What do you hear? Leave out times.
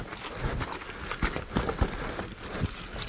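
Scott Gambler downhill mountain bike descending a muddy, rocky trail: tyres squelching and skidding in mud, with irregular knocks and rattles from the frame, chain and suspension as the wheels hit rocks and roots.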